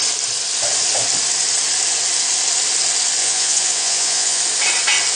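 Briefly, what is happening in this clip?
Chunks of mutton with onions and turmeric sizzling steadily as they fry in a large aluminium pot.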